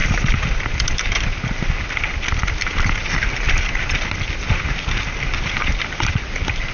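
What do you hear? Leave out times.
Mountain bike clattering over a loose rocky trail: tyres crunching on stones, with sharp knocks and rattles from the frame and chain at each bump over a low rumble.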